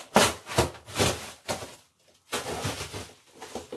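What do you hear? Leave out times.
Plastic sheeting and bubble wrap rustling and crinkling as they are pulled off a sofa bed, in a run of irregular crackles with short pauses between them.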